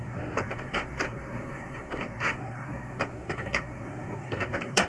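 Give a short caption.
Scattered light clicks and taps at an irregular pace, over a steady low hum.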